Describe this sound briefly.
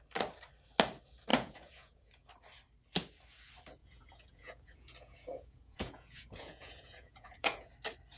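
Cardboard printer box being opened by hand: top flaps lifted and folded back, with scattered cardboard scrapes, taps and rustles, about ten short sounds in all.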